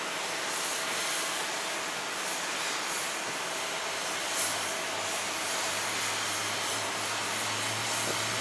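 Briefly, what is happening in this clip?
Airliner engines running, heard as a steady rushing noise with a faint steady whine.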